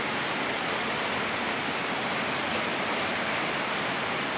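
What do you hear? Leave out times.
Heavy rain pouring down on a garden: a loud, steady hiss.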